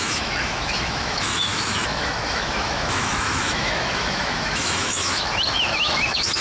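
Steady outdoor background noise, with a quick run of short, high bird chirps near the end.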